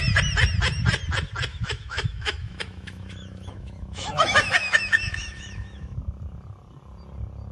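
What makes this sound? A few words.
laughter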